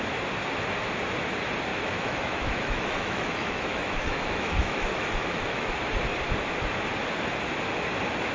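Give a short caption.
Mountain stream rushing over mossy boulders: a steady wash of water noise.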